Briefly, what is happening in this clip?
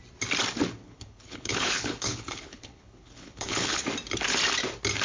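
Slime being squeezed and pressed by hand, giving dense runs of crackling, popping clicks that swell and fade.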